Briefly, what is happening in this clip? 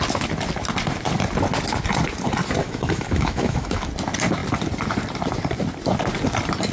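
Horses walking in single file on a loose, rocky trail: an irregular, continuous clip-clop of hooves knocking and scraping on stones, with the rider's own horse closest.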